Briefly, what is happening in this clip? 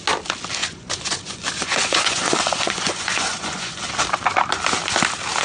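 A yellow padded paper mailer being torn open and handled.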